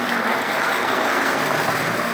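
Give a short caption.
O gauge model freight trains rolling on three-rail track: a steady rumble and clatter of metal wheels on rail.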